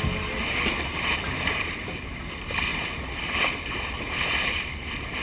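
Water rushing and splashing along the hull of a schooner under sail, swelling and easing as the bow meets the waves.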